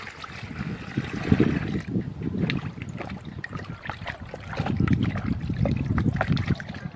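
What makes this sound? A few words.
water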